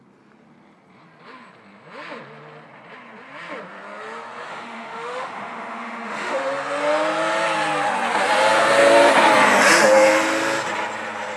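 Yamaha Banshee ATV's two-stroke twin engine revving hard as the quad approaches, its pitch climbing and dropping again several times. It grows steadily louder, is loudest about eight and a half to nine and a half seconds in, then the throttle eases off.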